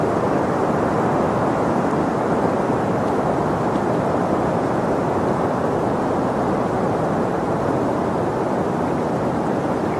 Lithuania, at river Sventoji, cracking of thin ice
thin ice cracking at the river in a windy forest rustle